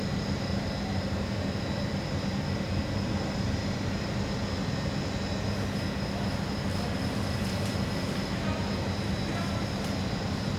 Night drones, insects, distant voices.
Telinga Parabolic stereo mic. Dat recorder